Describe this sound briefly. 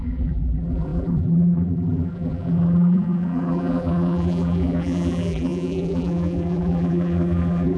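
The LM7 5.3-litre LS V8 in a Mazda FC RX-7, heard from inside the cabin.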